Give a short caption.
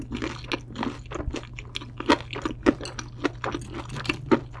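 Close-miked eating sounds: wet chewing and crunchy bites of crispy fried boneless chicken, crackling all through.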